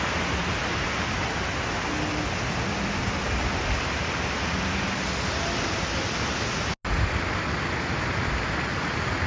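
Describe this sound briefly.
Steady rush of a wide waterfall of many thin streams pouring over a rock face into a pool.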